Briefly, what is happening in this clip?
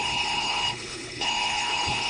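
iPhone emergency alert.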